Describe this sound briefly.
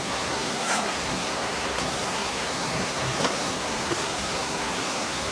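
Steady rushing of creek water, an even hiss without let-up.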